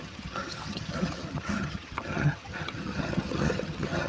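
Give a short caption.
Irregular footsteps, scuffs and knocks of a mountain bike being pushed by hand along a wet dirt trail.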